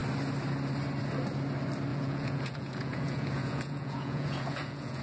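Steady low machine hum of shop equipment behind a sandwich counter, with a few light clicks and taps.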